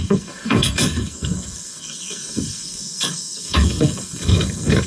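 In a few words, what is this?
bolts and tools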